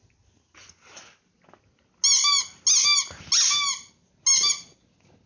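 A squeaky dog toy squeezed four times in quick succession, starting about two seconds in. Each squeeze gives a loud, high squeak that bends in pitch.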